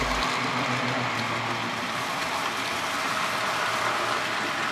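N gauge model train running along the track, a steady whirr and rattle of its wheels on the rails.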